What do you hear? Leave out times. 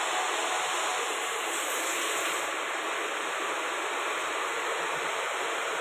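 Main fire water pump running, with a steady rushing noise of water flowing through the pump and its piping.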